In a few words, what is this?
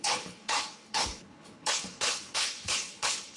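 hammer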